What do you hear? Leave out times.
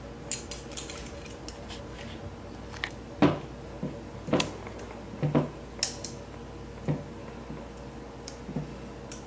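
Small steel pistol parts clicking and tapping as a Beretta Pico slide is handled with a punch while a pin is worked into place: a dozen or so irregular light metallic clicks.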